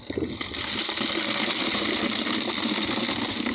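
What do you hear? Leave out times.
A netful of small fish, mostly rabbitfish (danggit), tipped from a fish-trap net into a plastic crate.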